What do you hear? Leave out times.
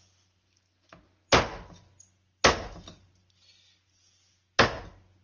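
Meat cleaver chopping through a raw chicken carcass and its backbone onto a wooden chopping block.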